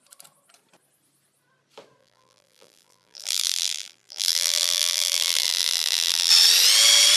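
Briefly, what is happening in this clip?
Electric drill with a spade bit boring into wood for a door lock.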